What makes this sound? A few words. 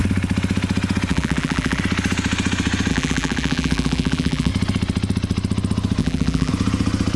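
motorcycle engine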